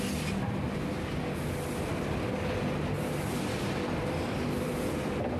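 Steady rumbling ride noise heard from inside an open utility cart moving through a factory hall: running hum and rattle with a few steady low tones.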